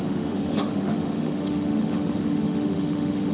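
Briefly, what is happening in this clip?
Bobcat machine's diesel engine running steadily under the slow moves of its toothed grapple bucket.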